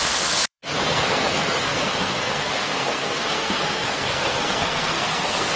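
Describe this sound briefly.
Small mountain waterfall and cascading stream pouring over rock: a steady rush of splashing water.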